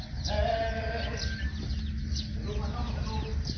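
Young puppies whining, with one held whine about half a second in and many short high squeaks, over a steady low rumble.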